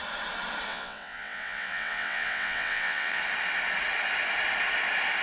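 Steady hiss of underwater ambient noise picked up through a dive camera's housing, with a brief dip a little after half a second in.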